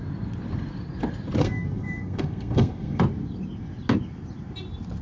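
Scattered clicks and knocks of a car door being handled and opened, the loudest about four seconds in, with two short high beeps about one and a half seconds in, over a low steady hum.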